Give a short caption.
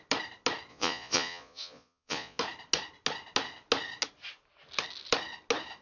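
Hammer tapping a flat blade along the rim of a clothes-dryer door, cutting away the old door felt and its glue.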